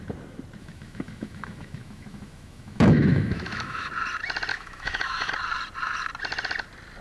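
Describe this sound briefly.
Airsoft rifles firing in rapid bursts, a quick rattle of shots.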